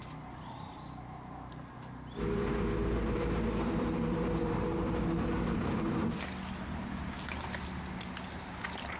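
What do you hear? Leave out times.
Birds chirping over open-field ambience.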